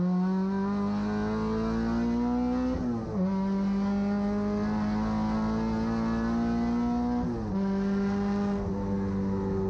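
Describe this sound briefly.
A Honda Civic race car's K24 four-cylinder engine under hard acceleration.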